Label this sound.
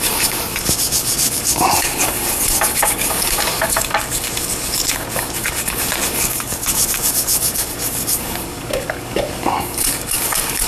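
brush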